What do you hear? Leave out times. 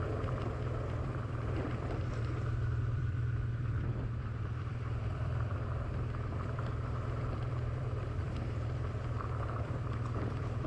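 Honda Transalp XL650V's V-twin engine running steadily as the motorcycle is ridden, with a strong low rumble.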